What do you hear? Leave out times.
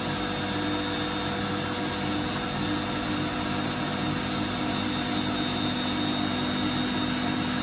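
Electric motor of a homemade magnetic water heater, spinning neodymium magnets around a copper pipe, running steadily.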